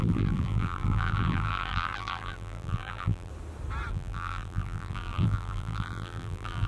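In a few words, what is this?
goose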